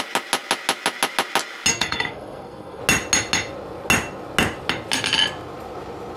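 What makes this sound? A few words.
hammer on anvil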